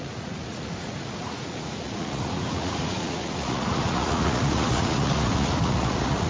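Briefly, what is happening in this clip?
Strong wind gusting.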